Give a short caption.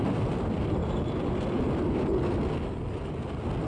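Jet roar of an eight-ship formation of KAI T-50 trainer jets, each with a single General Electric F404 turbofan, flying past.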